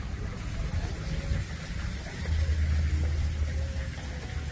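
Water running and splashing steadily into a fish pond, a constant rushing noise, with a low rumble coming in about halfway through.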